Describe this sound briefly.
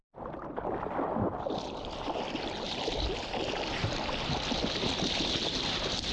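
Rushing surf and wind noise on a surfer's POV camera, a loud steady hiss of water and wind.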